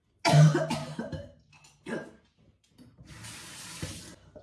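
A woman coughs loudly, with a shorter cough about a second and a half later, a symptom of her COVID infection. Then a washbasin tap runs for about a second.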